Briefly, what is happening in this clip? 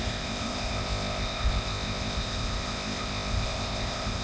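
F-35 Lightning II's F135 turbofan engine running at low power as the jet taxis: a steady high whine over a low rumble.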